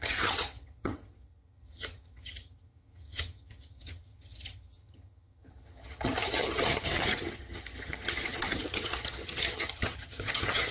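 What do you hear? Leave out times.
Paper wrapping around a potted plant being crinkled and torn open by hand, in scattered rustles and sharp tears.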